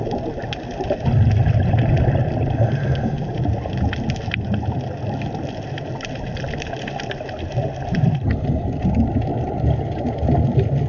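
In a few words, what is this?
scuba bubbles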